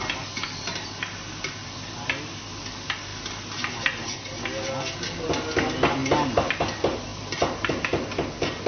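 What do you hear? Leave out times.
Onions and tomatoes sizzling in a large metal stockpot while a metal ladle stirs and scrapes them.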